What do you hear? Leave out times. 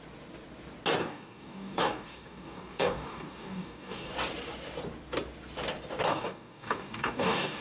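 Irregular sharp knocks and clicks, with light rustling between them, as a power cord and its two-pin plug are handled and tap against a plastic transformer housing and the tabletop.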